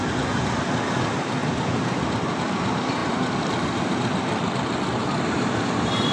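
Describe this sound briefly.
Diesel locomotive hauling a passenger train slowly along the track, its engine and the train running as a steady, even noise.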